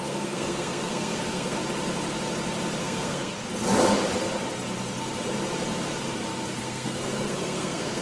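1956 Aston Martin DB2/4's twin-cam straight-six running steadily at idle, with one brief louder burst about three and a half seconds in.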